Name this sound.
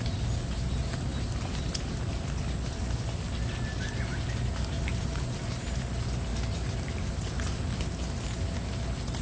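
rain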